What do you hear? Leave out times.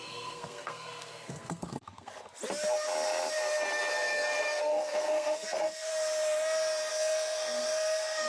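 Bandsaw cutting a cherry blank.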